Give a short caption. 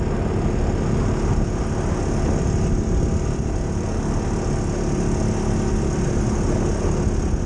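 ATV engine running under way at a steady pace, with tyre noise on a gravel trail.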